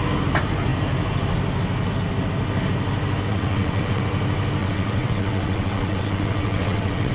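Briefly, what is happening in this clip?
Refrigeration unit of a POLAIR commercial refrigerated cabinet running.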